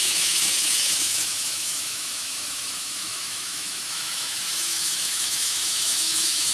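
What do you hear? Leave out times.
N-gauge model trains running on the layout's track: a steady hiss of wheels and motors that swells and fades several times as trains pass close by.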